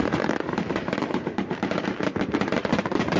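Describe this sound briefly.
Fireworks grand finale: a dense, unbroken barrage of shell bursts and crackling with no pauses.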